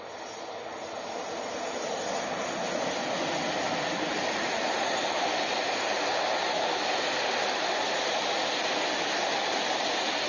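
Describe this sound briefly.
Long passenger train passing behind an EP07 electric locomotive.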